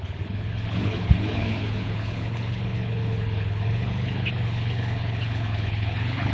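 Polaris Ranger XP 900 side-by-side's twin-cylinder engine running steadily as it drives through mud and shallow water, its pitch rising and falling briefly twice. A sharp knock sounds about a second in.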